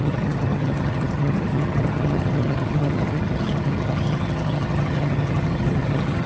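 Small boat's outboard motor running steadily under way, an even low hum over the wash of the water.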